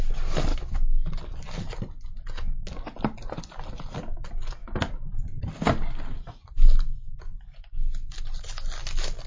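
A cardboard trading-card hobby box being opened and its foil-wrapped packs handled: a dense run of crinkles, rustles and clicks, with one sharp knock about six and a half seconds in. Near the end a foil pack wrapper is torn open.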